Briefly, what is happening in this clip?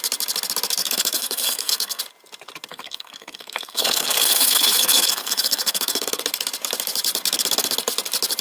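Stiff-bristled hand broom scratching over the brooder's hard floor, sweeping spilled chick feed and droppings into a plastic dustpan. It goes in bouts of rapid scratchy strokes with short pauses.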